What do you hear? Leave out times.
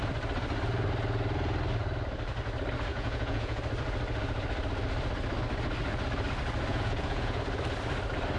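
Enduro motorcycle engine running steadily under way on a muddy forest track.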